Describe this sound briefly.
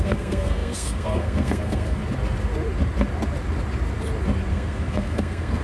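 Steady low rumble inside an Infiniti Q50 Red Sport 400 cruising on a snow-covered highway: road, tyre and wind noise mixed with the engine, with no change in speed or revs.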